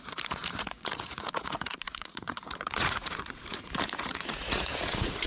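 Plastic soft-bait packet crinkling and crackling in the hands as a soft plastic worm is pulled out of it, a rapid run of sharp crackles.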